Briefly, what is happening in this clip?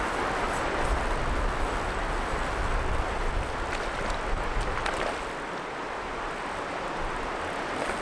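Creek water rushing over a riffle.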